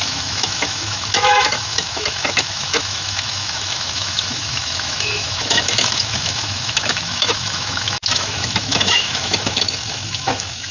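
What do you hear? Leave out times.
Urad dal vadas frying in hot oil with a faint steady sizzle, and irregular metallic clicks and scrapes of a wire spider skimmer against the pan as they are stirred and lifted out.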